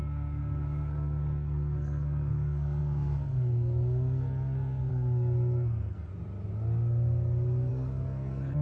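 Fishing boat's engine running under way with a steady drone; about five and a half seconds in it drops in pitch and loudness briefly, then picks back up.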